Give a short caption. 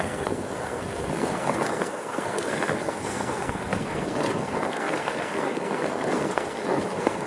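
Mongoose Tyax mountain bike riding over a rough dirt track: steady rumble of the knobby tyres on the ground with constant small rattles and ticks from the bike, mixed with wind on the microphone.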